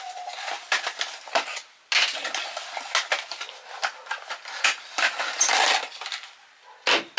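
A small cardboard product box being opened and handled: its flaps rustling and scraping in irregular bursts, with a short pause about one and a half seconds in and a sharp knock near the end.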